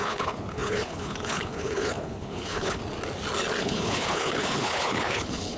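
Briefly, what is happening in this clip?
Steel ice-skate blades scraping and carving across hard natural black ice, stroke after stroke, picked up close to the ice surface.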